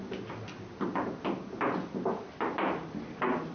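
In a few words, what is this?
chess pieces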